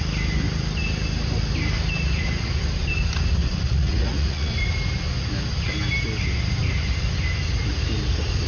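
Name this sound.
road traffic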